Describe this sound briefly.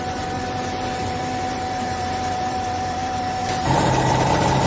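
Vertical hydraulic clothes baler's pump motor running steadily.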